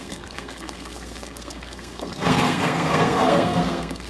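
Cream sauce simmering in a cast-iron skillet. About two seconds in, it turns to louder liquid sloshing and pouring as a spoon scoops the sauce and ladles it over the chicken.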